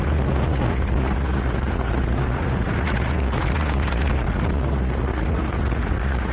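Motorcycle riding at road speed, its engine and wind rush heard through a camera mounted on the bike: a loud, steady rumble with no breaks.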